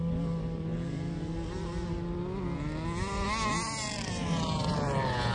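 Small two-stroke petrol engines of 1/5-scale Baja RC buggies running. One engine holds a steady note while another's revs climb a few seconds in, peak, and drop back.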